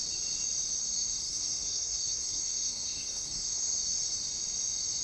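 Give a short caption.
Rainforest insect chorus. First comes a steady, high daytime drone of insects with one dominant pitch.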